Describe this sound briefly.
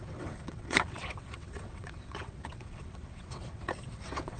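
Cardboard packaging being handled: a sleeve slid off a box and an inner cardboard box opened, giving scattered taps, scrapes and rustles.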